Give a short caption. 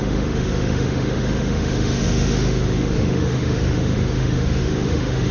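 An engine idling steadily, giving a low, even hum.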